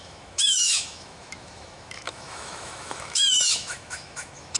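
Blue jay giving two harsh scolding calls, each about half a second long and nearly three seconds apart: the alarm jays sound at a hunting cat.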